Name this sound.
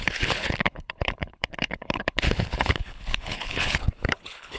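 dog in grass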